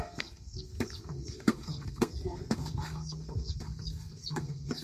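Chickens peeping: short, high, falling peeps, about two a second. Sharp knocks of a knife chopping meat on a metal plate come in between.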